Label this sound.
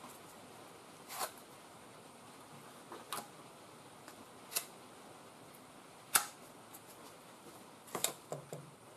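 epoxy spreader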